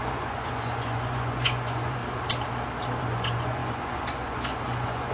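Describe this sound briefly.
Close mouth sounds of eating ripe mango: irregular wet smacks and clicks of chewing and sucking the soft fruit, over a low steady hum.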